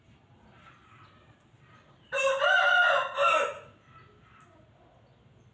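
A rooster crows once, loud and about a second and a half long, starting a little over one and a half seconds in. Fainter calls come before and after it.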